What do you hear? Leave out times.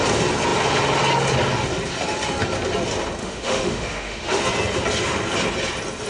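War-film soundtrack played loud through a large multi-speaker home theatre: a steady, heavy drone of bomber aircraft engines.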